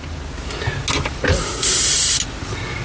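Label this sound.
airbrush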